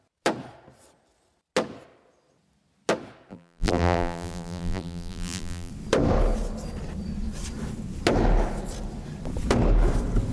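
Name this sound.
wood knocking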